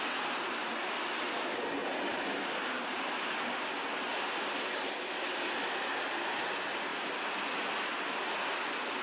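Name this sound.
freight train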